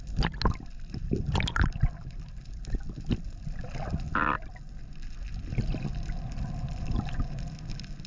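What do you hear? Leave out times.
Seawater sloshing and gurgling around a waterproof action camera at the surface.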